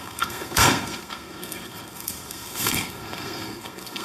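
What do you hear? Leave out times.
A handful of sharp knocks and clicks, five or so spread out irregularly.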